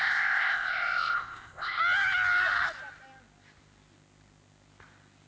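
A person letting out two long, high-pitched screams, each rising and then falling in pitch, ending about three seconds in.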